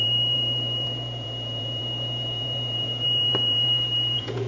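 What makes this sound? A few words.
machine alarm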